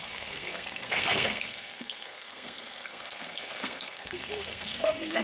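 Plantain slices frying in hot oil in an aluminium pot: a steady sizzle with fine crackling, briefly louder about a second in. This is the first fry, before the slices are pressed flat.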